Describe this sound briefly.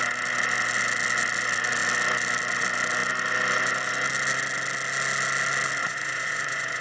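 Motorcycle engine running steadily.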